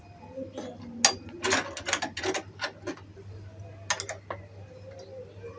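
A spanner and steel mounting parts clicking and clinking as a nut is tightened on a scooter's mirror mount. The clicks come in quick runs, most around the middle and briefly again later.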